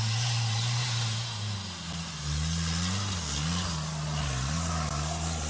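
Off-road 4x4's engine running at steady revs, then dropping about one and a half seconds in and rising and falling repeatedly.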